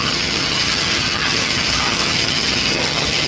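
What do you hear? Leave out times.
Kitchen tap running steadily into a cooking pot, filling it with water.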